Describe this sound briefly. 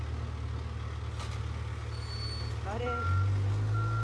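Case 570T backhoe loader's diesel engine running loud and changing speed as it works.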